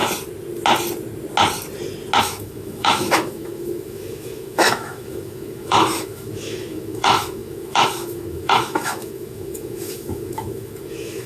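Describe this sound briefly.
Knife slicing a banana on a cutting board.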